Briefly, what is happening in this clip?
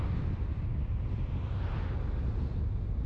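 Steady road and wind noise from a car on the move.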